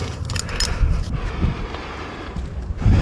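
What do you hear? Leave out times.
Climbing gear (carabiners and quickdraws) clinking on a harness.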